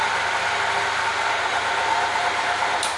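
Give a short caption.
2000 Honda Nighthawk 750's air-cooled inline-four engine idling steadily.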